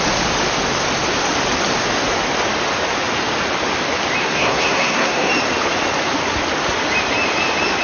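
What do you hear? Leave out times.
Small mountain waterfall and stream rushing steadily. A bird sings a short trilled phrase several times over it.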